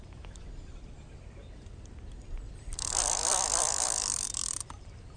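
Conventional baitcasting reel being cranked to bring in a hooked fish: gears whirring and ticking, with a louder spell of reel and line noise about three seconds in.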